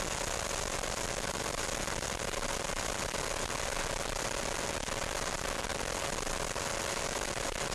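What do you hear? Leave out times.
Electric ducted fan of a radio-controlled model jet, heard from its onboard camera in flight: a steady high whine over a constant rush of air.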